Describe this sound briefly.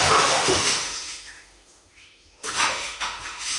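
Water splashing and sloshing in a plastic basin as a young macaque thrashes and dunks itself in it, in two bouts.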